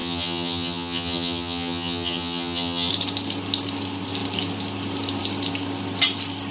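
Chopped onion sizzling and crackling in hot oil in a wok, with a steady low hum underneath and one sharper pop about six seconds in.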